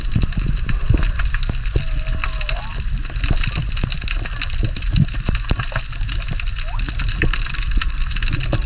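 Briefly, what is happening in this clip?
Water sloshing and gurgling around the microphone, with a steady crackle of many small clicks over a low rumble.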